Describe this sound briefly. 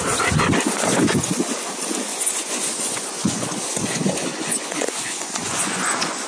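A dog panting throughout.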